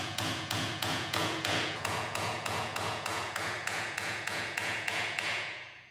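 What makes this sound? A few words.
hacksaw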